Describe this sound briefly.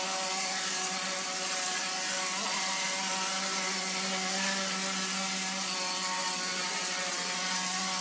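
Plastering machine pumping and spraying plaster through a hose onto a wall: a steady motor hum at one constant pitch under a dense hiss of air and plaster from the spray nozzle.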